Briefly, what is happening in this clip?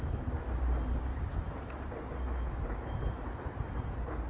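Steady low rumble of a distant Pendolino electric train (ČD class 680) approaching on the main line.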